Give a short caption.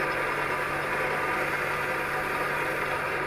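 Metal lathe running steadily with a turning and facing tool cutting a mild steel blank: a constant motor hum under the even noise of the cut.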